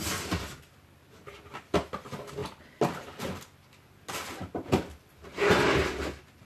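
Craft supplies being shifted and rummaged through: scattered knocks and clatters of objects being moved, with a longer rustle about five seconds in.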